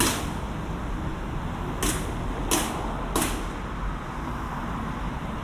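Urban street ambience with a steady low rumble, the kind of background that distant traffic makes. Four short, sharp taps or scuffs stand out, the first right at the start and three more close together between about one and a half and three and a half seconds in.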